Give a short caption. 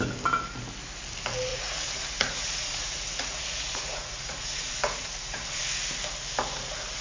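Chicken pieces sizzling in a thick fried tomato paste sauce in a non-stick frying pan, stirred with a wooden spatula that knocks and scrapes against the pan every so often. The sauce is being cooked down until it dries onto the chicken.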